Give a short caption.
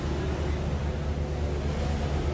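Passenger boat's engine droning steadily under the rush of water against the hull, with wind buffeting the microphone.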